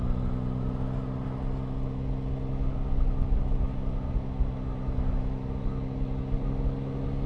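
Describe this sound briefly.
Yamaha Tracer 9 GT's three-cylinder engine running at a steady cruise.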